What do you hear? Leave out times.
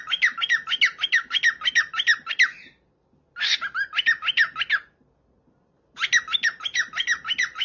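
Female cockatiel calling.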